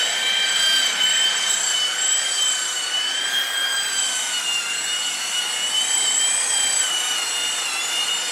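Electric rotary buffer with a wool pad running at about 3,000 RPM while polishing stainless steel: a steady high whine, its pitch wavering slightly as the pad works against the metal.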